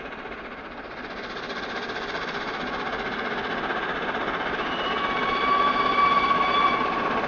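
Three-cylinder LNER Class A1 Pacific steam locomotive 60163 Tornado approaching with its train under power, a steady rushing noise growing louder as it nears. A thin steady high tone joins in for a couple of seconds past the middle.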